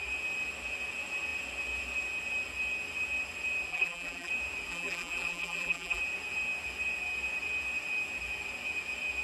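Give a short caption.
Electric stand mixer beating cake batter.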